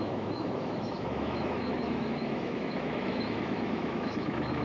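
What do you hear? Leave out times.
Outdoor street noise.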